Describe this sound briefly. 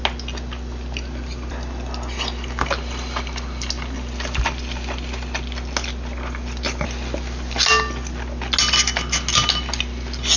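Someone eating: quiet chewing and crunching, with chopsticks and a spoon clicking against ceramic bowls and plates.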